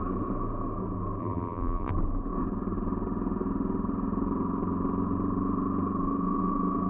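Yamaha motorcycle engine idling steadily while the bike coasts in neutral, with one sharp click about two seconds in.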